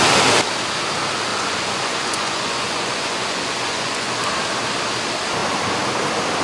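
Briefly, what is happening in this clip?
Steady rush of a small waterfall and stream, an even hiss that steps up and down in level several times.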